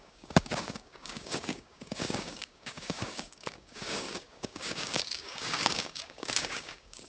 Walter-von-Selve-Straße, Hameln, Germany WALKING ON THE SNOW (In between Trees in The Small Wood) - WALKING ON THE SNOW (In between Trees in The Small Wood)
In February 2021, when it was enough of snow (after many days of snowing), it was a nice sunny winter day and I made this recording in the smaller wood in between trees close to the Weser river. The atmosphere was very calm and not so many other sounds were present at the moment. I recorded the walking through this small wood in between trees.
Zoom H3-VR Ambisonics Microphone